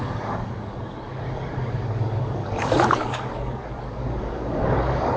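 Small waves lapping and sloshing in shallow sea water under a steady low hum, with a brief splash about two and a half seconds in.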